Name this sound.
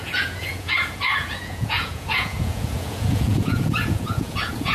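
dog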